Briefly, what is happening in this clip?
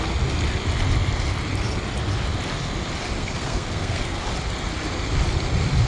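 Wind buffeting the microphone: a steady, low rumbling rush.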